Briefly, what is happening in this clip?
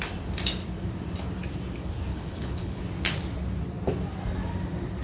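Plastic parts of a soda-fountain valve being handled and pulled apart on a tiled floor: about five scattered clicks and knocks over a low steady hum.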